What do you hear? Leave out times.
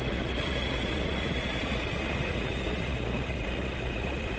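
Arrma Kraton RC car's brushless electric motor whining at speed, its pitch climbing as the car accelerates.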